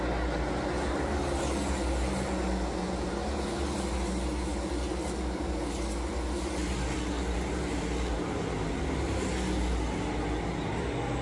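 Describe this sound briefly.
NASCAR Cup Series stock cars racing at speed, their V8 engines a loud, steady drone with cars passing one after another.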